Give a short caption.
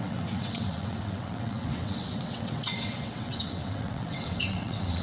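Metal brake pad being worked into the caliper carrier's retaining clips: a few small metallic clicks and scrapes.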